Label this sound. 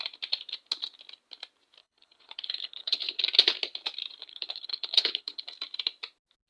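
computer keyboard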